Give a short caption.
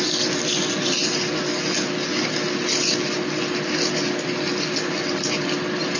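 Steady room hum with one constant tone, and a few light clicks and rustles of a plastic food lid and dishes being handled on a meal tray.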